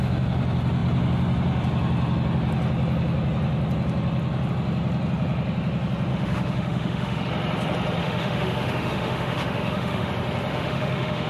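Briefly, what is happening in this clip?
A motor running steadily, a low mechanical drone like an idling engine, slowly growing quieter.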